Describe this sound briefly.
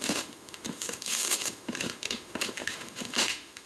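Tape and plastic wrap being pulled, torn and crinkled off a hard plastic carrying case, in short irregular bursts.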